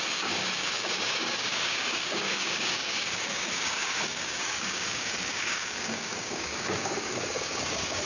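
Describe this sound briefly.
Hamburger patty sizzling steadily in a hot skillet, with a nylon spatula scraping and tapping against the pan a few times as the meat is pressed and turned.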